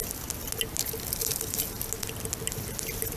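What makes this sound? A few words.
trickling water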